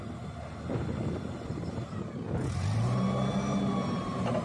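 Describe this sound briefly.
Clark GPM 25 forklift's LPG engine running.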